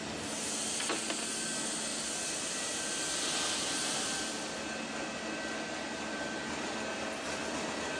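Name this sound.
factory machinery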